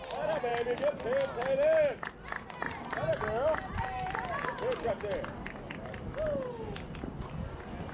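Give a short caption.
Spectators and players at a youth fastpitch softball game yelling and cheering in high voices, with clapping, as a batted ball is put in play.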